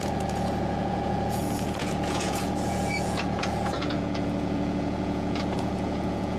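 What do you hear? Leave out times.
John Deere compact tractor's diesel engine running steadily, driving its hydraulics as the 270B backhoe bucket digs at a tree stump.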